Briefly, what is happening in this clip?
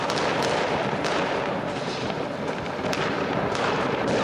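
New Year's Eve fireworks going off all around: rockets and firecrackers make a continuous din of overlapping bangs and crackles.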